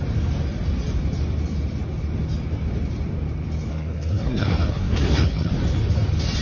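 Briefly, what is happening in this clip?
Inside a city transit bus: the engine idles at a stop.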